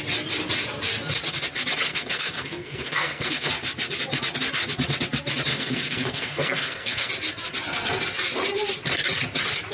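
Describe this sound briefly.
Paintbrush and hands rubbing and scraping on thermocol (polystyrene foam) cut-outs, with scattered clicks and taps.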